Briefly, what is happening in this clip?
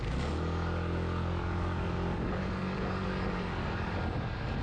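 Yamaha NMAX scooter's single-cylinder engine idling steadily.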